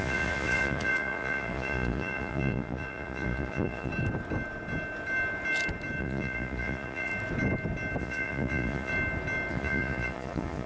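Horn of an approaching Norfolk Southern freight's lead locomotive, a GE C40-9, sounding in the distance: one long steady three-note chord lasting about eleven seconds over a low rumble. Near the end a louder, fuller horn blast begins as the train draws nearer.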